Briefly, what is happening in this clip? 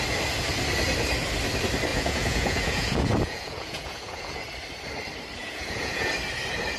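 Container freight wagons rolling past at speed, a steady rumble and clatter of wheels on rail with some high-pitched wheel squeal.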